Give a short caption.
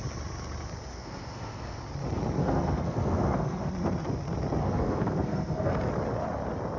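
Motorcycle engine running while riding, with wind buffeting the microphone.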